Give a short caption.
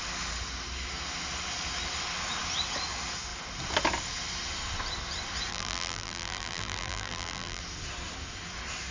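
Aerosol can of WD-40 spraying onto corroded sailboat blocks: a few clicks.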